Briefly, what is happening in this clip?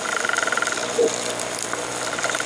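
Underwater reef soundscape: a steady faint hiss full of scattered sharp clicks and crackles.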